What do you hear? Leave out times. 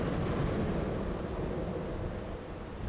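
Wind buffeting the microphone over the steady rush of waves on the shore.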